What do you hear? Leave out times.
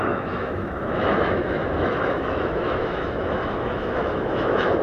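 Jet engines of a Boeing 737 airliner on landing approach, passing overhead.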